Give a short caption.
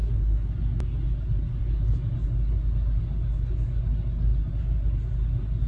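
Steady low rumble of outdoor background noise, fluttering in level, with a few faint high ticks or chirps scattered through it.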